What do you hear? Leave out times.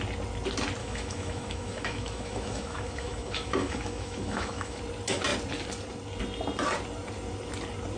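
Thick chicken curry sizzling and simmering in a kadai over a low steady rumble.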